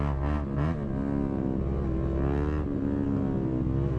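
Bajaj Pulsar RS200's single-cylinder engine running through a loud aftermarket exhaust while riding. The throttle rises and falls in the first second, then the note holds steadier.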